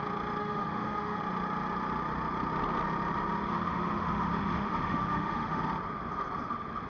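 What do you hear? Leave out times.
Kart engines in a racing sim running at race speed, the pitch dipping and rising again through the corners, with several engines overlapping.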